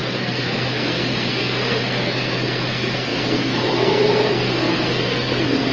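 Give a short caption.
Red howler monkeys howling.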